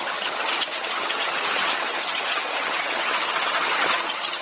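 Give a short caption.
Heavy rain pouring down steadily, a dense, even hiss of falling water.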